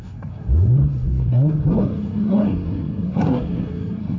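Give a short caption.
Dodge Hellcat's supercharged 6.2-litre V8 idling.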